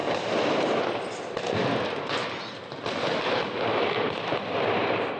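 Firecrackers going off all around: a continuous crackling din with many sharp cracks at irregular intervals.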